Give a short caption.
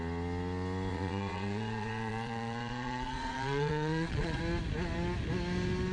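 Inside a Ferrari 458's cabin.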